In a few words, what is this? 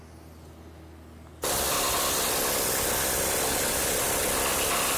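power tool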